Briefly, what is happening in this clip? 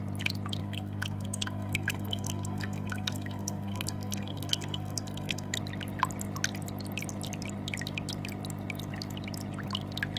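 Aquarium air bubbler making a constant stream of small bubbling pops over the steady low hum of a vibrating tank filter.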